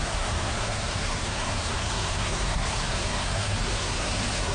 Srem, near hospital - transformer chamber among bushes
recorder near a transformer chamber. i like the blend between the straight forward, symmetric buzz of the transformer and the eclectic, unidirectional chirp of nature and hissing wind
Gmina Śrem, Poland, 12 August, 10:21